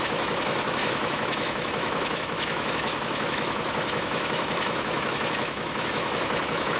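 Oliver tractor's engine idling steadily, held on the hand throttle.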